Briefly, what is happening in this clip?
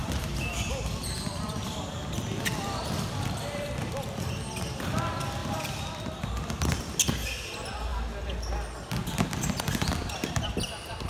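Basketballs bouncing on a wooden gym floor, scattered sharp thuds at irregular moments, under the continuous chatter and calls of many players.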